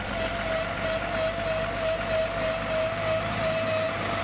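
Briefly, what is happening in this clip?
1968 Caterpillar 12F motor grader's diesel engine running as the machine moves.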